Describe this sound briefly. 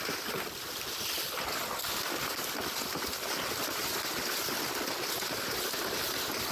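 Water rushing and splashing along the side of a small wooden boat, with a hooked tuna splashing at the surface beside the hull as it is hauled in on a handline.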